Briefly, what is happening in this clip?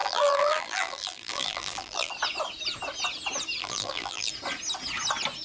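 Chickens clucking and chirping throughout.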